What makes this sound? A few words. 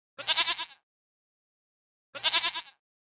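goat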